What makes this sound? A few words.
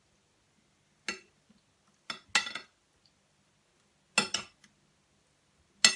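spoon and dish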